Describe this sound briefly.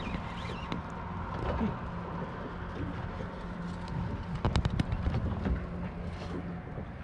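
Open-boat ambience: a steady low motor hum under wind and water noise.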